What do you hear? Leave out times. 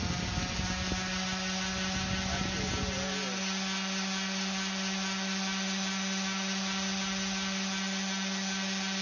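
Orbital sander running at full speed.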